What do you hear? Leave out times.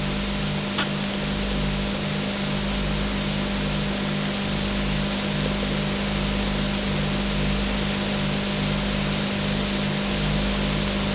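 Steady hiss and electrical hum of the recording.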